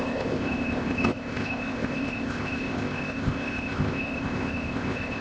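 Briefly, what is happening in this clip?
A steady engine drone with a constant high-pitched tone running through it, under people talking.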